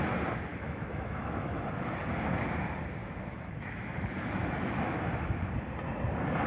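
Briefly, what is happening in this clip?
Small sea waves breaking and washing up a sandy beach.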